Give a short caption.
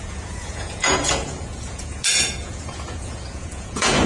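Steel rebar and a steel pipe bending lever clanking against a steel rebar-bending jig as stirrups are bent by hand.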